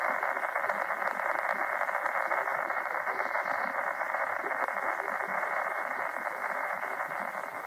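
Steady static hiss squeezed into a narrow midrange band, like a radio tuned between stations. It dips briefly near the end and comes back.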